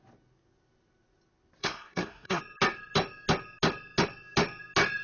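Hammer blows on a drawn-arc stud-welded metal cooling fin on a gear, bending it over in a bend test of the weld. About ten ringing metal strikes at roughly three a second, starting nearly two seconds in, and the fin keeps ringing after the last blow. The weld holds: a pretty strong weld.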